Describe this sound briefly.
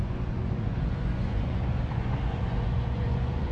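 Heavy diesel machinery, a working excavator, running steadily with its engine note shifting as it works, and a couple of brief knocks.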